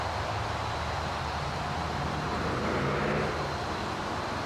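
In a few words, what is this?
engine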